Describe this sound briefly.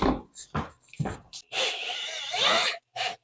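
A paddle mixer in a corded drill churning wet setting-type joint compound (hot mud) in a plastic bucket, in short irregular spurts.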